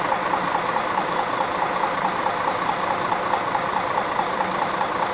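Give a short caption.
A Mercedes-Benz Sprinter vacuum truck used for toilet servicing runs steadily while parked. Its sound carries a fast, even pulse.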